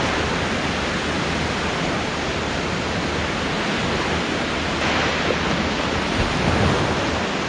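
Surf washing steadily onto a sandy beach, a constant rushing hiss.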